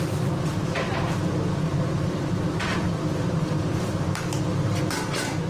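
Kitchen clatter: scattered clinks and knocks of utensils and dishes, several in quick succession past the middle, over a steady low hum.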